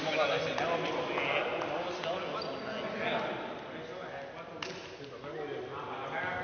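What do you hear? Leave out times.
Several people's voices talking over one another in a large echoing hall, with a few sharp smacks among them.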